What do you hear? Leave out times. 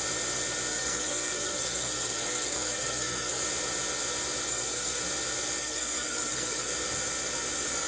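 Steady whir and hiss of a small electric motor running continuously, with a faint hum and no change in pitch.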